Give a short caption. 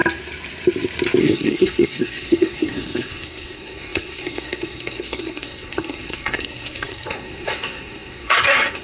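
Sliced onions sizzling and crackling in hot ghee in an aluminium pot, being fried until golden.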